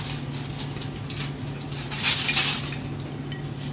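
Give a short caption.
Steak fries being set by hand onto ceramic dinner plates.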